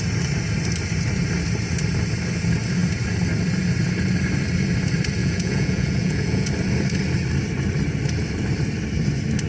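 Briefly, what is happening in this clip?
Wood fire of split logs burning: scattered sharp crackles and pops over a steady low rumble.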